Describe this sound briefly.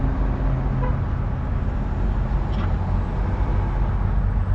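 Busy road-intersection traffic: a continuous rumble of vehicle engines and tyres.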